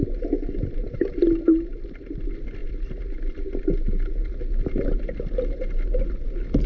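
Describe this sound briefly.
Muffled underwater sound picked up by a submerged camera.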